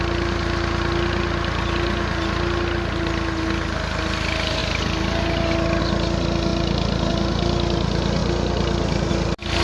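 Farm tractor's diesel engine running steadily while it pulls a hitched implement across a field, with a brief break near the end.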